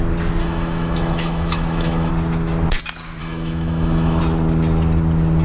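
A single air rifle shot about three seconds in, firing a .22 slug, over a steady low hum.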